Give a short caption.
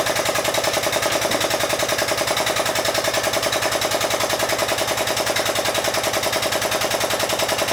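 A handheld pneumatic air tool working a sheet of metal.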